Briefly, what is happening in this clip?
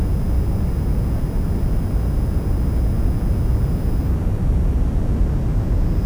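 Steady low rumble of room noise, with no voices or distinct events.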